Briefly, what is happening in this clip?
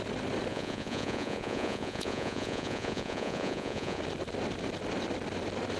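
Yamaha Grizzly 450 ATV's single-cylinder four-stroke engine running steadily with a low hum as the quad rides along a trail, with wind rushing over the camera microphone.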